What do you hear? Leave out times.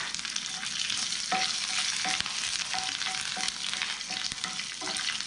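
Curry leaves, dried red chillies and black mustard seeds sizzling and crackling in hot oil in a nonstick pan, stirred with a wooden spatula that scrapes the pan now and then. This is a tadka (tempering) frying on with the gas just switched off.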